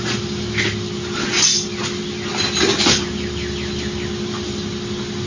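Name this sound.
hand tools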